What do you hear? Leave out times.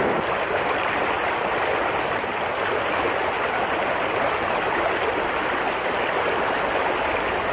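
A rocky creek rushing and splashing over boulders and stones in a steady, even wash of water.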